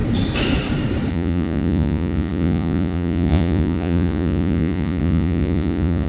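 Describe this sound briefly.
A steady low rumble of background noise.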